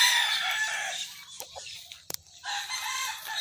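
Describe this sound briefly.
Gamecock roosters crowing.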